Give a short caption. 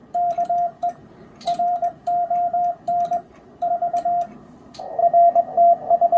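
Medium-speed Morse code from a Yaesu FTDX-10 HF transceiver: a single-pitch tone keyed on and off in dots and dashes over a narrow band of receiver hiss, as contest contacts are exchanged. A few sharp clicks cut through now and then.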